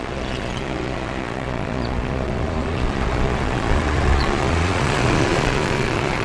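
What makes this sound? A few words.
traffic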